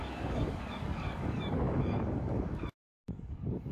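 Wind buffeting the phone's microphone, with a car driving by on the road. Short, high bird calls repeat about three times a second over the wind. The sound cuts out completely for a moment about three seconds in.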